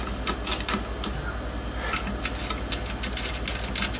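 Light, irregular clicks and taps of a steel washer, bolt and screwdriver being handled against a metal bracket, coming more often in the second half, over a faint steady low hum.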